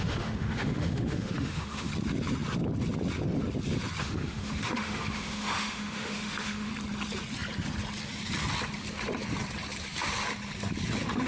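Muddy water sloshing and splashing as a shallow pool is bailed out with a plastic bucket and scooped by hand, water thrown out in repeated splashes, over a steady low rumble.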